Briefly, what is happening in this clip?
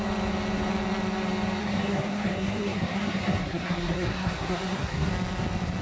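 Quanum Nova quadcopter's brushless motors and propellers whirring in flight, heard close up from a camera on the drone.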